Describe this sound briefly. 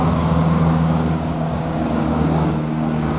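Loaded Hino dump truck's diesel engine running steadily with a low hum amid road traffic. A thin, steady high-pitched tone sounds throughout.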